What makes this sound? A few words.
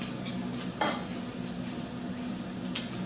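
fork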